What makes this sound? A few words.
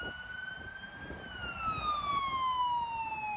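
siren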